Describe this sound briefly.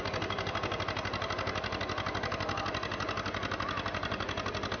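Tractor engine running steadily.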